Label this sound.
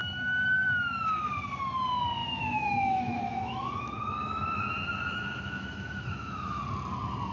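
siren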